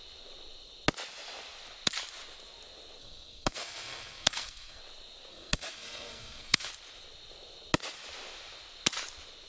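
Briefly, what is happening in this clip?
Dominator 'Executioner' 500-gram, 20-shot consumer firework cake firing.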